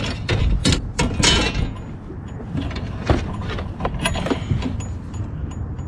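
Irregular knocks, clicks and clatter as a freshly caught northern pike is handled in the bottom of a boat, with one sharp knock about three seconds in, over a steady low rumble.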